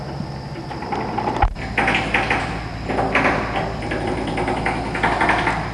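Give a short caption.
Hammering and chipping of dried concrete off concrete mixer trucks' drums.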